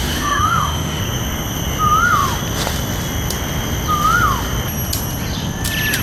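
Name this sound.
birds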